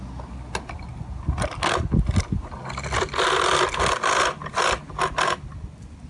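Diecast toy rear-loader garbage truck handled by hand, its plastic and metal parts scraping and clicking in short bursts: one about one and a half seconds in, then a quick run of them between about three and five and a half seconds in.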